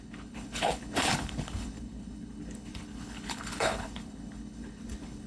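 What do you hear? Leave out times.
Scattered crinkles and tears of plastic packaging as a package of chicken thighs is opened, with clinks from the slow cooker's glass lid being lifted off.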